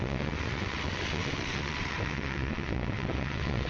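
Steady rumble of airliner engines.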